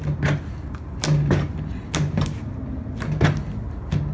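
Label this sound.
slime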